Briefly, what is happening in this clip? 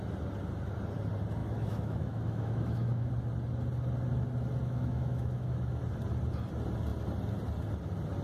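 Bus engine and road noise heard from inside the moving vehicle.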